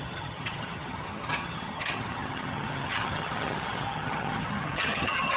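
Steel fittings of a galvanized chain link gate clicking and clinking as the gate is opened: a few light clicks, then a quick cluster of metal clanks near the end that ring briefly.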